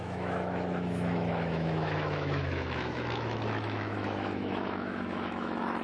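Spitfire's Rolls-Royce Merlin V12 engine and propeller as the aircraft passes, the engine note dropping in pitch about two seconds in and then running steadily at the lower pitch.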